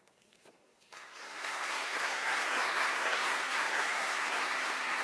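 Audience applauding: the clapping starts about half a second in, quickly swells, and holds steady.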